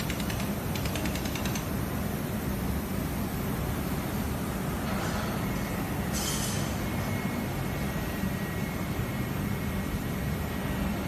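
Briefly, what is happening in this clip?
Steady hum of a robotic fiber laser welding cell.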